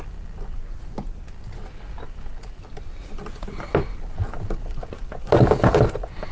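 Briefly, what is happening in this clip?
Hand-held wire stripper clicking and snapping as it strips the insulation off a thin wire, with small handling clicks in between.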